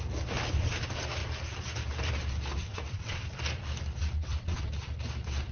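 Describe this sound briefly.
A hand in a plastic bag rubbing and smoothing glued decoupage paper over a wooden board: a faint, continuous rubbing made of many quick short strokes.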